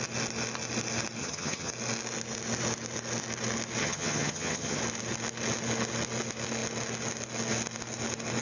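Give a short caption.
Shielded metal arc (stick) welding with a Lincoln Excalibur 7018 electrode, running a horizontal stringer bead: a steady, even crackling sizzle of the arc, with a steady low hum beneath it.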